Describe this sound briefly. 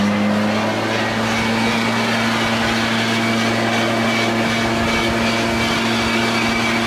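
Backpack leaf blower engine running steadily at high speed with the rush of air from the tube.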